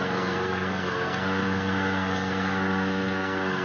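Machinery running steadily, a continuous even hum.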